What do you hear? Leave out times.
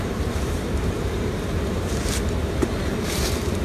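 Honeybees buzzing around an open hive, a steady hum.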